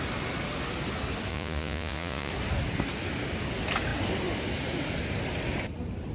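Wind buffeting the microphone over the steady rush of ocean surf, with a couple of faint clicks; the higher hiss drops away suddenly near the end.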